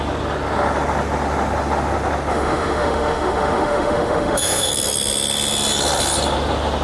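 Table saw with an adjustable two-blade dado cutter running steadily, then about four and a half seconds in a louder, higher-pitched cut of nearly two seconds as the cutter passes through the wood, cutting a 3/8-inch box-joint slot.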